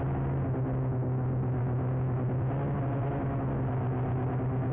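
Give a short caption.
Polaris 800 two-stroke snowmobile engine running under way, loud.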